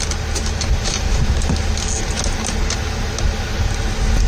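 Scattered light plastic clicks and rattles from a Peugeot 207 dashboard air vent being worked loose from its plastic retaining pins, with a low steady hum underneath.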